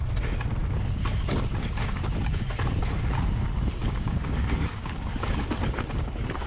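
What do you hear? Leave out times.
Mountain bike riding down rough, rocky singletrack: tyres crunching over loose stones, with a steady run of clatter and rattling knocks from the bike over the bumps and a low rumble of wind on the microphone.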